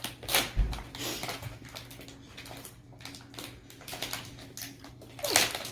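Plastic snack wrapper crinkling and crackling in irregular bursts as it is pulled open by hand, over a low steady hum.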